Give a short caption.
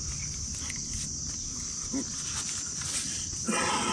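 Insects droning steadily at a high pitch from the lake's vegetation.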